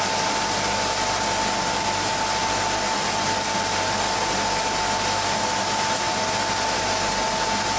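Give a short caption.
Industrial wide-belt sanding machine running steadily: a constant rush of noise with a steady high tone in it.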